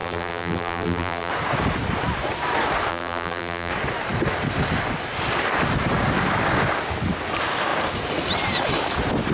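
Wind buffeting the microphone together with the swish and scrape of skis sliding on packed snow, swelling every second or two. A short high chirp sounds about eight and a half seconds in.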